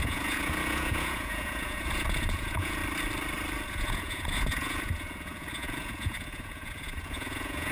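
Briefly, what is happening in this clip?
Yamaha dirt bike engine running and revving up and down with the throttle as it climbs a rough trail. Occasional sharp thumps and clatter come from the bike hitting bumps.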